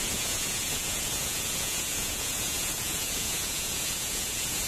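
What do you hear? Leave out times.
Aluminium pressure cooker on a gas burner venting steam through its weight valve.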